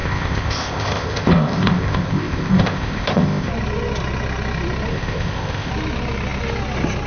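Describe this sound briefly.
JCB 3DX backhoe's diesel engine running steadily while the backhoe arm works.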